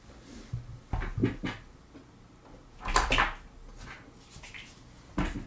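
Plastic fashion dolls being handled and set down on a tabletop: a few light knocks, a louder rustle about three seconds in, and a sharp knock near the end.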